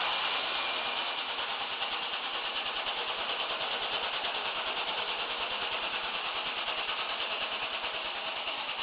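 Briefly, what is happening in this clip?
Almond cracking machine running steadily, cracking almonds in their shells: a loud, even mechanical din without breaks.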